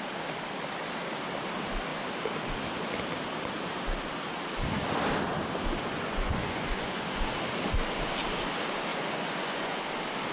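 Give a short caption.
Steady wash of surf breaking on a shallow, calm beach.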